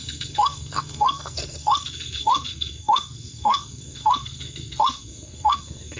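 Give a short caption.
White-breasted waterhen calling.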